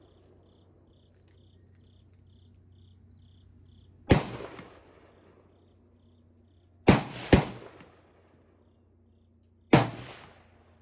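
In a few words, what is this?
gunshot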